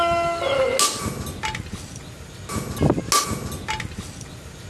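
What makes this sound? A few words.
rooster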